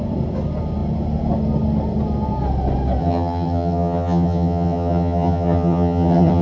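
Doosan DX140 excavator running: a steady engine drone with a whine on top that rises and falls as the machine works. It is running normally again after repair of its main hydraulic pump's damper and its travel gearbox.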